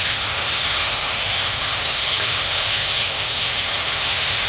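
Sliced onions and bay leaves sizzling in hot oil in an iron kadhai as they are fried, with a metal spatula stirring them. The sizzle is a steady hiss, with a few faint ticks from the spatula.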